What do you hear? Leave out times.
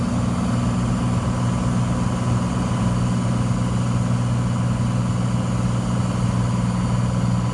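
Cessna 182's piston engine and propeller running at steady power in flight, heard from inside the cabin as an unbroken drone.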